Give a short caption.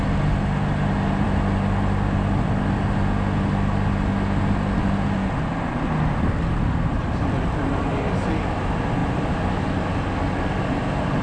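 Yamaha SMax's 155 cc single-cylinder scooter engine running under way, with a steady rush of wind and road noise. Its hum holds a steady pitch for stretches and steps down and up a few times as engine speed changes.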